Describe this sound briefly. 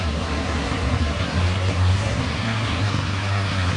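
Tractor engine running at a steady idle, low and even, with no revving.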